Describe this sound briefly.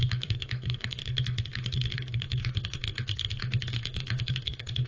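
Typing on a WilbaTech Salvation leaf-spring-mounted 60% custom mechanical keyboard with lubed BCP (Black Cherry Pie) linear switches and GMK keycaps: a dense, fast clatter of keystrokes.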